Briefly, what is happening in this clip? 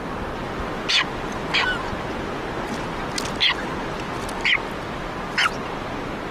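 Boobies calling at a nesting colony.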